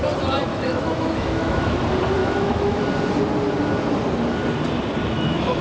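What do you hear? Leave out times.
Steady highway traffic noise with indistinct voices of people nearby.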